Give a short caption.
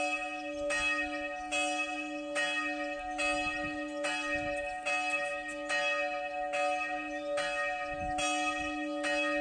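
Church bells ringing the noon peal, struck in a quick, even rhythm over a continuous humming tone.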